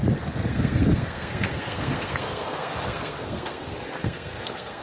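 Wind buffeting the microphone in heavy low gusts for the first second or so, then a steady rushing hiss with a few faint clicks.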